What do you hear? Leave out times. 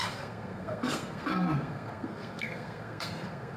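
Metal spoon clinking and scraping against a ceramic plate while eating, in scattered light clinks at irregular intervals.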